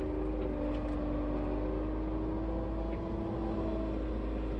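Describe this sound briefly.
Kubota KX080-3 excavator's diesel engine running steadily, heard from inside the cab, its pitch shifting slightly as the hydraulics work. Scattered knocks and clanks come as the bucket digs and dumps dirt.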